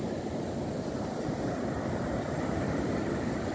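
Ocean surf breaking on a sandy beach, mixed with wind buffeting the microphone: a steady low rumble without a break.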